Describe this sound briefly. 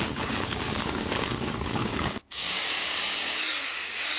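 Compressed shop air blowing through a small latex-tube air whip on an aluminium wand: two short blasts of hissing air.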